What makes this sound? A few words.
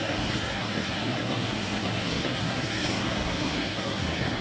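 aircraft engine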